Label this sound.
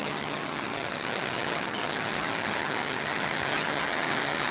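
wind and waves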